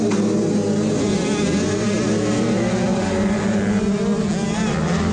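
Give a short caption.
85cc two-stroke motocross bike engines racing in a pack, heard loud and close from the rider's helmet. The pitch rises and falls constantly with the throttle and gear changes, with several engines overlapping.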